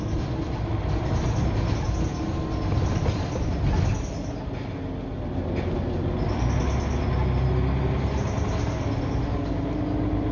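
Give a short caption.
Scania CN94UB OmniCity bus heard from inside the saloon while driving: a steady low engine rumble whose pitch rises and falls several times as the bus speeds up and slows.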